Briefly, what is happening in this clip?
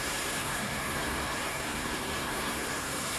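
Handheld hot-air plastic welder blowing steadily while the seams of a PVC pool liner are welded: a continuous hiss with a thin steady whine.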